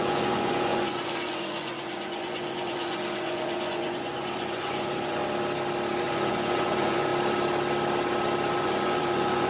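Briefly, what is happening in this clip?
Tractor engine running steadily.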